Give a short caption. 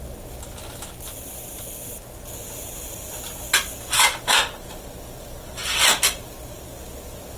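Spring-loaded aluminium shield gauntlets snapping out and locking, and clicking back into place when pushed in: sharp metallic clicks and clacks of the sliding steel-rail mechanism, some single and loud, some in quick runs of four or five.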